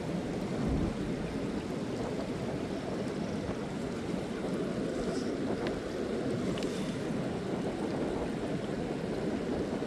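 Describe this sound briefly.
Steady ocean surf with wind buffeting the microphone, and a few faint clicks.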